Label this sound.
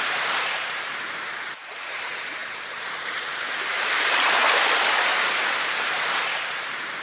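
water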